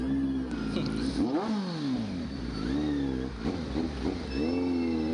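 Kawasaki Z900 SE's inline-four engine revved in a series of throttle blips through an aftermarket Orion dual-pipe exhaust with the breadbox deleted. The pitch rises and falls several times, the biggest sweep about a second in, then a longer held rev near the end.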